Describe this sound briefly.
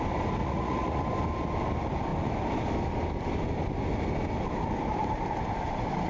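Sodi racing kart's engine running hard, heard onboard, its whining note falling and rising as the kart slows for corners and accelerates out of them, over a constant low rumble from the kart on the track.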